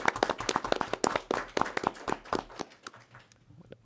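Applause from a small audience: separate hand claps that thin out and die away about three seconds in.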